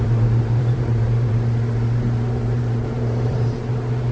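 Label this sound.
car engine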